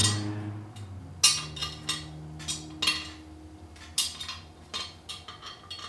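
Irregular metallic clinks and knocks, about a dozen over six seconds, from the aluminium lower intake manifold of a supercharged GM 3800 V6 being seated on the engine and handled by hand. A low hum dies away in the first second.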